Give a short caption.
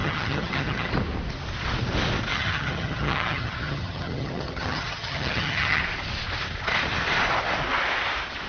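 Wind buffeting an action camera's microphone during a downhill ski run, with skis hissing and scraping over packed snow.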